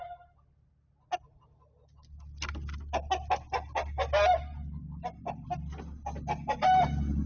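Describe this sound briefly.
Chickens clucking in quick runs of short, sharp clucks.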